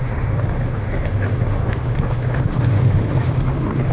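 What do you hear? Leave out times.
Creamy chicken white handi gravy simmering in a metal karahi on the stove.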